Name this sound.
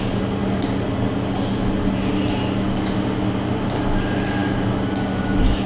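computer mouse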